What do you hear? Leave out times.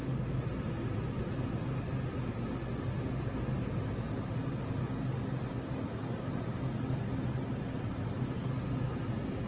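Refrigeration condensing unit of a reach-in cooler running while cooling: the compressor and condenser fan make a steady, unbroken low hum with an airy rush over it.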